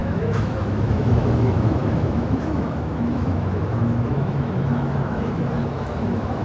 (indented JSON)
{
  "title": "Spain, Cadaqués, Passeig - Passeig",
  "date": "2009-10-08 22:31:00",
  "description": "This recording is some acoustic hybrid of a kind i like very much. On the left: the lively background noise of a restaurant. On the right: much less obstrusive sounds of a movie on TV from a flat. In front: arising from time to time, the backwash of waves on the beach, the deep presence of nature.",
  "latitude": "42.29",
  "longitude": "3.28",
  "altitude": "10",
  "timezone": "Europe/Madrid"
}